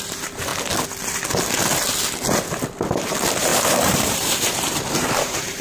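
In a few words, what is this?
packaging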